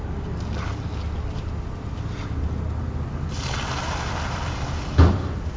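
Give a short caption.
Two-wheeled concrete cart being tipped on a roof slab.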